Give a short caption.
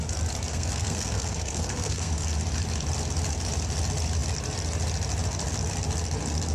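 Drag racing cars' engines idling at the starting line: a loud, steady low rumble with no revving.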